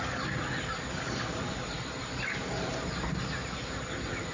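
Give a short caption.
Many small chicks peeping in short, high chirps, over a steady high-pitched insect drone.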